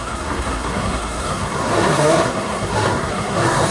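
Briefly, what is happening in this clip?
Bench belt sander running steadily while a small plastic toy figure, held in pliers, is pressed against the moving belt and ground away.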